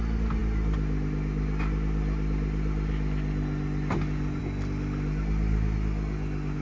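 Nissan GT-R R35's twin-turbo V6 idling steadily. About three and a half seconds in, a sharp click as the driver's door is opened, with a couple of lighter clicks around it.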